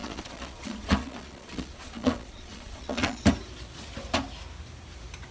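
Irregular soft knocks and wet slaps as a soaked cotton tie-dyed shirt is unfurled and handled in a stainless steel sink, the loudest about three and a half seconds in.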